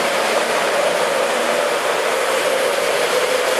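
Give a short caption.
Electric model trains running around a tabletop layout: a steady whir of motors and wheels on the rails, with a hum that wavers slightly in pitch.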